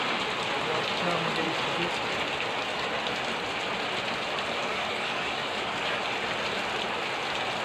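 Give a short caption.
Heavy rain falling steadily, with occasional sharper ticks of single drops striking nearby.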